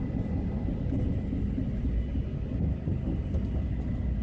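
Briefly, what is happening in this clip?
Electric train running, heard from inside the driver's cab: a steady low rumble of wheels on rail and running gear.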